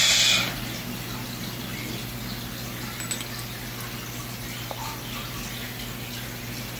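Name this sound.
nail brush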